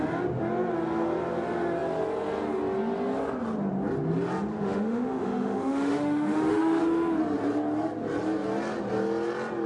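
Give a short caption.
Pro 2 off-road race truck's V8 revving up and down over and over while it drifts.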